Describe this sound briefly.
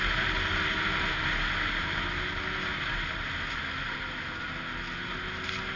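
Snowmobile engine running at speed along a trail, its pitch drifting gently up and down with the throttle over a steady rush of track and snow noise.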